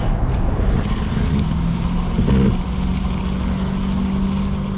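Steady low hum of a small electric outboard motor, the Torqeedo 1103, pushing the kayak, starting about one and a half seconds in, over a low rumble of wind and water. A brief louder sound comes about halfway through.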